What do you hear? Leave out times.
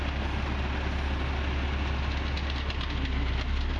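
Peterbilt garbage trucks with Amrep automated side-loader bodies running, their engines humming steadily while the hydraulic arms lift residential carts and dump them into the hopper, with a few sharp knocks and clatter as the carts are shaken out.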